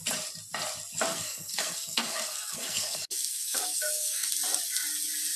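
Wooden spatula stirring sliced shallots and green chillies in a frying pan, scraping faintly about twice a second. From about the middle there is a steady faint sizzle as the shallots sauté in the oil.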